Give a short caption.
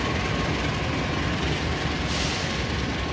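Diesel-hauled passenger train pulling slowly into a station.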